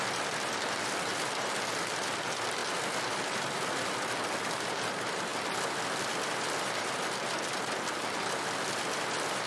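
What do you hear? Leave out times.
Rain falling steadily on a corrugated tin roof, an even, dense hiss of drops.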